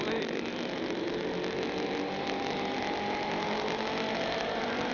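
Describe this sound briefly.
Sport motorcycle engines accelerating hard: the pitch climbs and drops back several times as the bike shifts up through the gears, over steady road and wind rush.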